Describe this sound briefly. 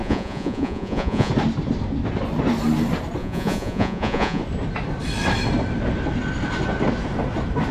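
Indian Railways express passenger train running, its coach wheels clattering steadily over the rail joints with a continuous rumble.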